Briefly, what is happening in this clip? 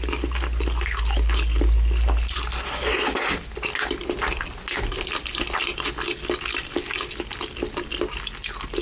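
Close-miked eating: a person biting and chewing seafood-boil food coated in butter sauce.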